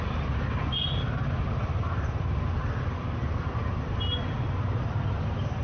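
Steady low outdoor rumble, with two brief high chirps about half a second in and again about three and a half seconds in.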